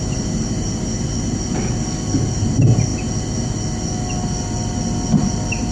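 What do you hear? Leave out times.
A faint steady high-pitched drone like an insect chorus, with three soft low thumps.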